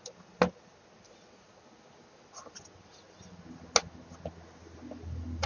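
A tube of soft clay being handled on a wooden workbench: a sharp knock about half a second in, then a low rumble as the tube is rolled on its side across the board, with a few light knocks along the way.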